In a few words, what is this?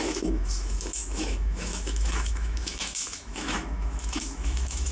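slime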